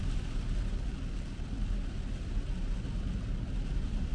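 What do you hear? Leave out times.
Car driving on a rain-soaked road, heard from inside the cabin: a steady low rumble of engine and tyres with a fainter hiss over it.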